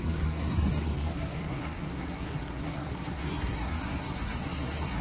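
Isuzu NQR dump truck's diesel engine idling steadily. Its low hum eases a little about one and a half seconds in and picks up again near the end.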